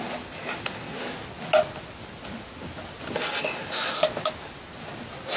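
Plastic glue bottle being squeezed and handled at a table: a few sharp clicks and knocks, the loudest about one and a half seconds in, and a short hiss a little before the end.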